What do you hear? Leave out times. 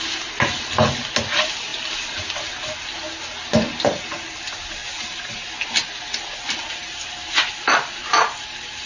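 Julienned carrots sizzling in oil in a nonstick wok, with a spatula scraping and tapping against the pan at irregular moments as they are stirred.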